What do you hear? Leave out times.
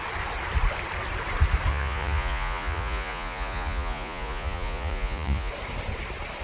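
Shallow stream flowing over stones and gravel, a steady rushing and babbling, with irregular low rumbling underneath.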